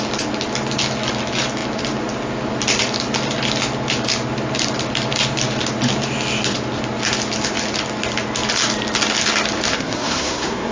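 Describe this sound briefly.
Clear plastic packaging bags crinkling and crackling as they are handled and opened, in irregular clusters that get busier several times. A steady low hum runs underneath.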